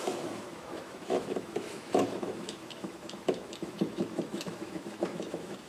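Irregular light clicks and rustling from hands working a plastic Scotty rod-holder base on boat carpet, lining it up over drilled holes and fitting rivets into them.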